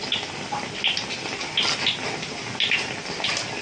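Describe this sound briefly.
Battered tempeh deep-frying in hot oil in a wok: a steady sizzle with irregular crackling pops.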